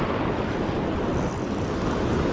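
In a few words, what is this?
surf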